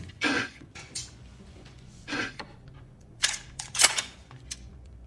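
Crossbow being fired: a few soft clicks, then two sharp snaps close together about three and a half seconds in, over a low steady hum.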